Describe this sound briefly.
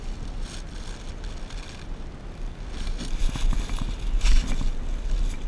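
Footsteps crunching and rustling through dry leaf litter, in uneven bursts with a few sharper crunches.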